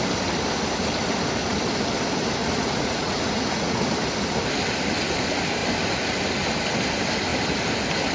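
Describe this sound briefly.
Shallow mountain stream rushing over stones and through a small cascade, a steady rush of water. Its tone shifts abruptly a few times.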